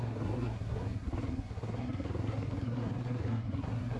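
An engine running steadily at a constant pitch, with a low hum.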